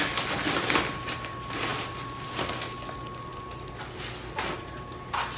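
Cats moving about in a fabric pop-up play tunnel and cube: about six short rustles and scuffs of the fabric.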